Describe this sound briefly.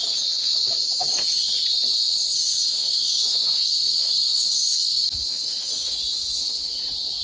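Steady, high-pitched insect chorus with a slight pulsing.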